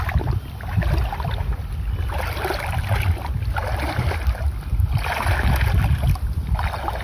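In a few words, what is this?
wading water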